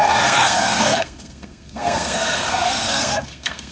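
Black Sharpie marker drawing on thin newspaper: two faint strokes of the felt tip rubbing across the paper, each just over a second long, with a short pause between them, as the two sides of a heart are drawn.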